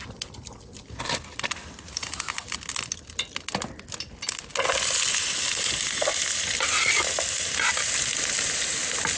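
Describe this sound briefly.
Light knife taps of an onion being cut on a wooden board.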